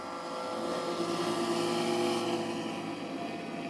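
Brushless outrunner motors with propellers on a homemade RC hovercraft, the lift fan and thrust motor, whining steadily; the throttle comes up about half a second in and eases off after about two and a half seconds.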